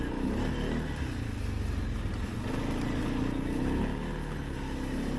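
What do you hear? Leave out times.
Arctic Cat 700 ATV engine under way on a trail.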